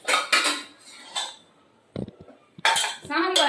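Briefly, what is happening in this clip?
Metal kitchen pot and serving spoon clattering and clinking as food is served out.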